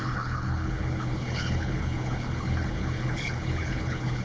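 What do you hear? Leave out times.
Steady low hum of a broiler shed's ventilation fans.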